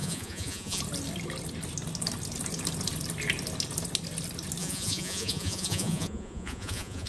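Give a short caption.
Kitchen tap running into the sink, water splashing over a hand being rinsed.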